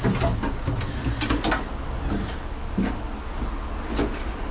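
Gondola cabin moving through the lift station, heard from inside the cabin: a steady low mechanical rumble with a series of clunks and rattles from the cabin and its grip running over the station machinery.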